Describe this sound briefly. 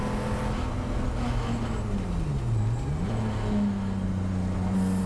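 Race car engine heard from inside the cockpit, pulling hard at high revs with a steadily rising note.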